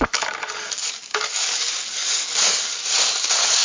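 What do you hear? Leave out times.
Thin plastic bag rustling and crinkling as dried seaweed is crushed inside it.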